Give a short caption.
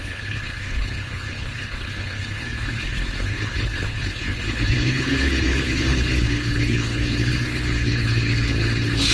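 Suzuki GSX-R750's inline-four engine at low revs as the motorcycle rides slowly, its pitch rising and falling several times with throttle and gear changes.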